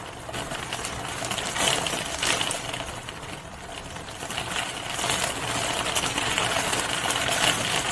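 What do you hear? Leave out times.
Steady rain, many drops striking a hard surface in a dense rapid ticking, growing heavier and lighter in slow waves.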